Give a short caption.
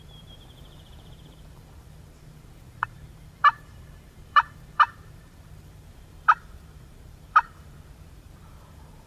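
Turkey clucks and yelps: about ten sharp single clucks spaced irregularly.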